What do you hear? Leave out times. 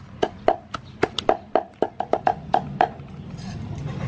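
Cleaver chopping dried sweet peppers on a round wooden chopping block.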